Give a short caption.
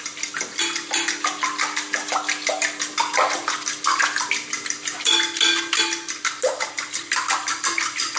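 Fork beating eggs and liquid cream in a glass bowl.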